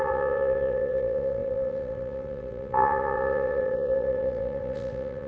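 Tower bell tolling, struck twice about three seconds apart on the same note. Each stroke rings on into the next.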